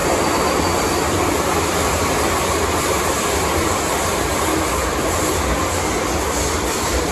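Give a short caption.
Hong Kong MTR Island Line M-Train running through the tunnel, heard from inside the car.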